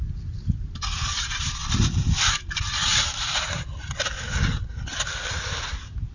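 Steel shovel blade scraping and cutting into damp clay soil at the bottom of a hole, in several gritty strokes with short pauses between them, over a low rumble.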